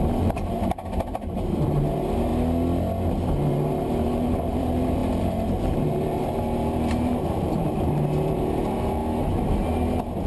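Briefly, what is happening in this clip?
Mitsubishi Galant VR-4's turbocharged four-cylinder engine, heard from inside the cabin, revving hard under racing load. It climbs in pitch again and again through the gears.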